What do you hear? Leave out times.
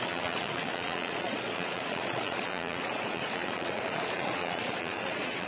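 River water rushing over rocks in shallow white-water rapids, a steady, unbroken rush.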